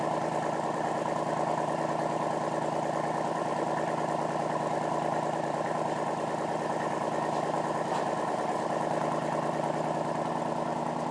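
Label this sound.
car exhaust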